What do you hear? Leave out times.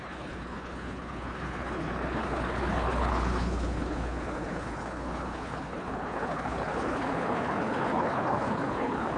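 Jet engine noise of a twin-engined Boeing 767-300 airliner on final approach and landing.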